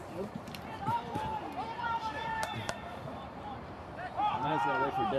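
Indistinct shouting at a rugby match, in two spells, with two sharp knocks close together about halfway through.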